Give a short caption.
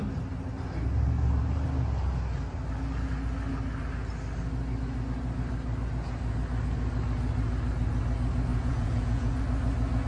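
Ford F-250 Super Duty pickup's engine running at low speed as the truck reverses slowly up close, a steady low hum that grows louder as it nears.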